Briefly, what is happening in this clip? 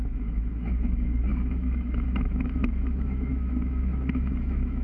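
Polaris ATV engine running steadily as the quad is ridden over rough ground.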